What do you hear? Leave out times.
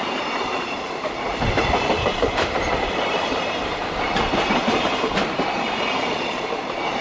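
Container freight train of Koki flat wagons rolling past at speed.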